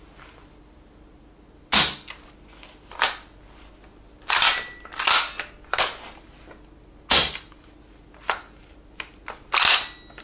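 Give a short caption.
Bolt of an S&T PGM Mini Hecate .338 airsoft sniper rifle being worked by hand.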